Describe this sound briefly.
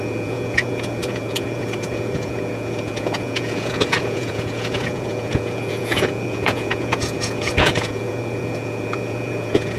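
Hands and small tools handling a bare sewing machine's metal frame: scattered light clicks and taps.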